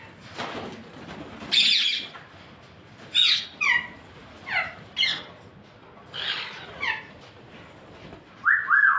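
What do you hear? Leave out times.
Parrots squawking.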